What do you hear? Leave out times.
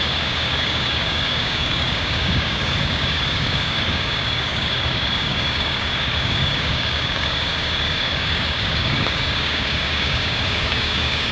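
Engines of a slow-moving vehicle convoy running at low speed.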